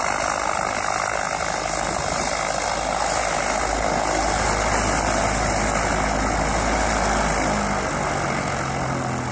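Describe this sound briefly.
A single-engine light airplane's propeller engine running at taxi power with a steady low hum.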